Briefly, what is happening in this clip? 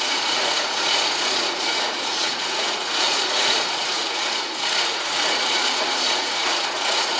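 Continuous rasping noise of a tool working on wood, steady, with slight rises and falls in level.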